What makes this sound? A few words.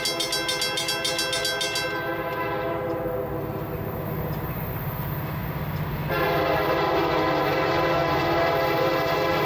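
train horn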